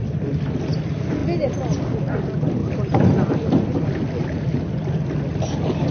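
People talking in French ("c'est bon") over a steady low drone that runs throughout.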